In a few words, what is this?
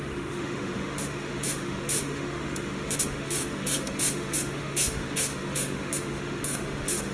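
ratchet screwdriver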